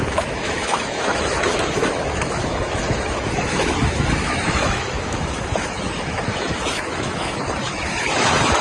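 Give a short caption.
Small sea waves washing and lapping in shallow water, with wind rumbling on the microphone.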